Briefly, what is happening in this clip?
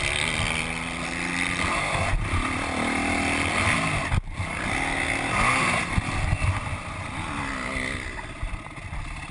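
Motocross dirt bike engine revving up and easing off over and over as the rider works the throttle and gears, heard from a camera mounted on the bike. Rushing wind, and sharp knocks as the bike crosses rough ground.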